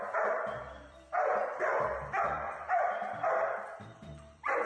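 A dog barking repeatedly: about eight short barks, roughly two a second, with a pause before the last one.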